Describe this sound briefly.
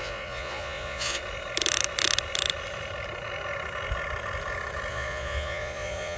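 Electric motors of a Huina remote-control excavator whining steadily as the arm and bucket move.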